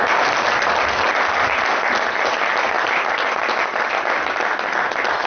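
Audience applauding: a steady, dense stretch of many people clapping.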